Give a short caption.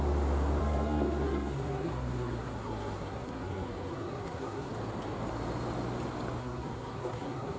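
City street traffic.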